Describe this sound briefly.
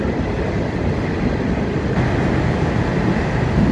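Seoul Subway Line 1 express electric train pulling into the station.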